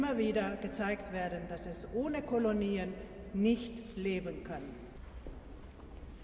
Echos unter der Weltkuppel 04a Wissmann Ostfront